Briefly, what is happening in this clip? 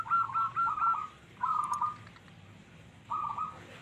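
Zebra dove (perkutut) cooing.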